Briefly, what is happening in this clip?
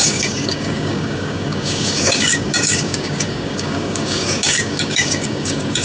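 Spoon and fork scraping and clinking against a plate as the last noodles and rice are gathered up, in scattered short clicks and scrapes.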